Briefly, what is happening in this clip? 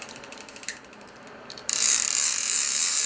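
Multiplier fishing reel being worked by hand.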